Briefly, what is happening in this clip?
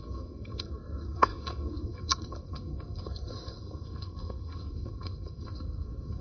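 Close-miked chewing and mouth sounds of someone eating a mouthful of food.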